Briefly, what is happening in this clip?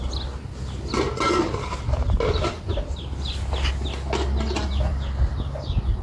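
Chickens clucking.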